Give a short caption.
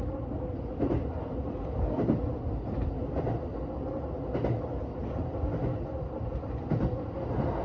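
JR West 227 series 1000 electric train running on jointed track.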